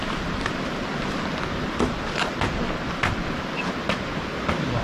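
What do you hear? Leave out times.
A series of short, sharp clicks and knocks at irregular intervals, about a dozen, over a faint steady background hiss.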